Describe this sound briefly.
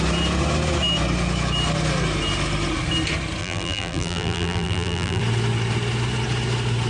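Diesel engine of a loaded 5-ton dump truck running and shifting in pitch as it drives and manoeuvres.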